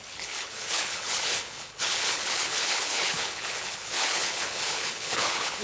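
Tissue paper rustling and crinkling as it is pulled out of a paper gift bag, in uneven bursts at first and denser and more continuous from about two seconds in.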